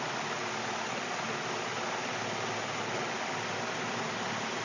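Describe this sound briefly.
Steady rushing of aquarium water, an even hiss that does not change.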